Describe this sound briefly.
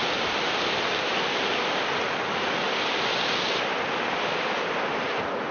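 Ardèche river rushing steadily over a shallow, stony rapid.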